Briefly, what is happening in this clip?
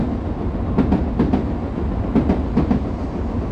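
Electric passenger trains passing. A local train's traction motors whine in several steady tones over the rumble and clicks of its wheels.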